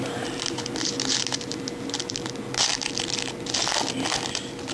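Wrapper of a 2008-09 Upper Deck SP Game Used hockey card pack crinkling and tearing as it is opened by hand, in irregular crackles with two louder rips about three and four seconds in.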